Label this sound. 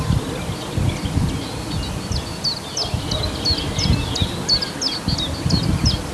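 bird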